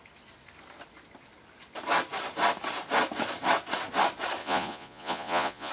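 Hand saw cutting across a 6 by 4 centimetre wooden timber. The sawing starts about one and a half seconds in, in quick, even strokes at about three a second.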